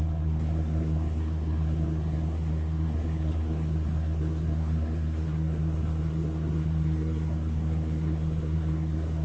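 Piper Super Cub's piston engine and propeller in steady cruise, heard from inside the cockpit as an even, unbroken drone with a deep pitched hum.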